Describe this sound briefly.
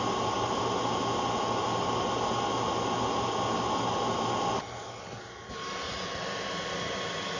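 Creality Falcon A1 Pro enclosed diode laser engraver running while it engraves wood: a steady fan-like whirr with a thin steady whine.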